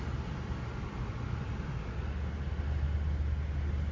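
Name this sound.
car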